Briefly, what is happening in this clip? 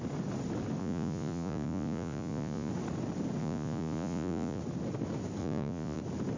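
Motorcycle pulling away.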